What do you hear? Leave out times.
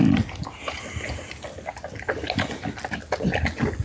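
A Boxer dog eating dry kibble from a steel bowl: irregular crunching and chewing, with a few louder thumps along the way.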